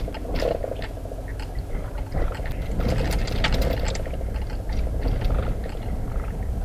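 Car tyres rolling slowly over a dirt track, loose gravel crackling and crunching over a steady low rumble.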